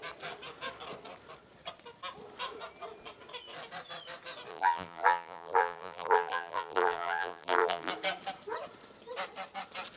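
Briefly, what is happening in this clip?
A flock of domestic geese honking as they are driven along, with many short calls overlapping.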